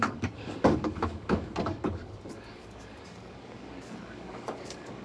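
Plastic battery box lid being unlatched and lifted off, a quick run of plastic clicks and knocks over the first two seconds, then a couple more clicks near the end.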